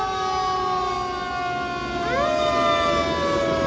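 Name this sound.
siren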